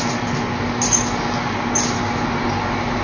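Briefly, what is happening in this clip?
Short high-pitched chirps, about ten of them at irregular intervals and all at the same pitch, from a cat wand toy being waved and batted. A steady low hum runs underneath.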